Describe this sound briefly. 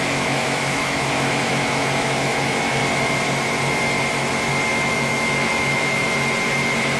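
Automatic tank polishing machine running, its motor-driven polishing wheels grinding along a stainless steel tank shell with a steady noise.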